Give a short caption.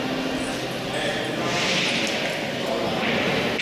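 Indistinct background voices in a large echoing hall, with a few sharp knocks.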